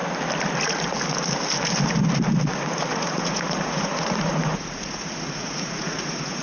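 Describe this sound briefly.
Steady wind noise outdoors on open ground.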